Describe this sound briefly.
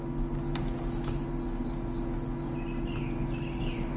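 Steady low hum of room tone.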